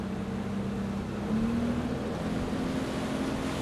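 Boat engine running steadily, its pitch stepping up slightly about one and a half seconds in.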